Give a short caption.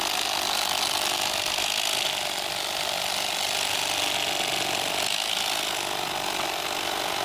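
Electric fillet knife running steadily as its blades cut the fillet off a rainbow trout.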